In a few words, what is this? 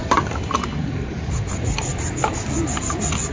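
insect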